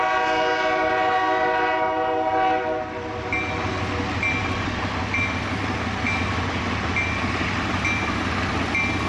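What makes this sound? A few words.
diesel locomotive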